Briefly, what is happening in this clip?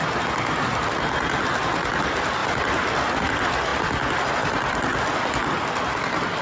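O scale model train running on three-rail track: a steady rumble of metal wheels on rail.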